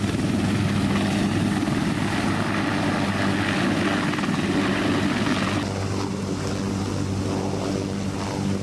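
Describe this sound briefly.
Marine UH-1Y Venom and AH-1Z Viper helicopters running close by: the steady beat of their four-bladed rotors over the whine of the turbine engines.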